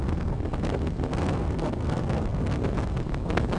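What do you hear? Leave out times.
Loud, steady wind buffeting the microphone of a road bike moving at speed in a pack of riders, a deep rumble with brief gusts.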